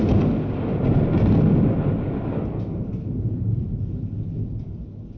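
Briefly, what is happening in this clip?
Thunderclap.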